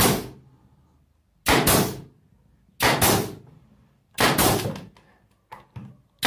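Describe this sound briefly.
Bostitch pneumatic nailer firing into 3/4-inch MDF boards.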